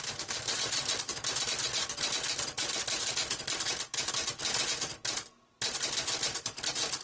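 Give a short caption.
We R Memory Keepers Typecast plastic-bodied manual typewriter being typed on.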